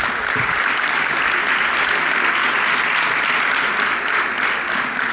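Audience applauding, a steady patter of many hands clapping that thins out near the end.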